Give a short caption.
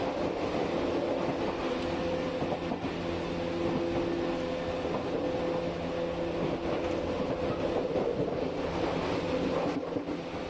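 Tokyu 8500 series electric train running, heard over the gangway between cars: wheel and rail noise with steady tones from its Hitachi-built field-chopper traction equipment, the low-pitched type.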